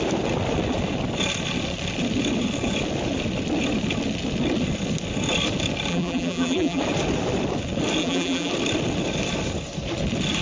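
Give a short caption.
Fishing boat's engine running steadily, mixed with the wash of the sea against the hull.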